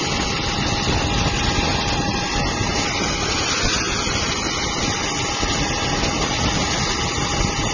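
Heavy downpour on a flooded airport apron: a steady, even rushing noise of rain and wind, with a faint steady high whine underneath that stops near the end.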